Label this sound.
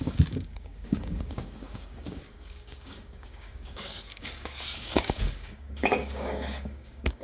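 tools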